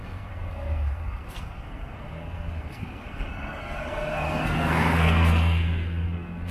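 A road vehicle passes by, its sound swelling to a peak about five seconds in and then fading, over a steady low traffic hum.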